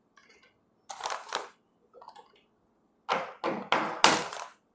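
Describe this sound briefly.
Plastic bag rustling and small hard-plastic Play-Doh flower cutters and moulds clattering and knocking as they are taken out and set down one after another on a wooden table.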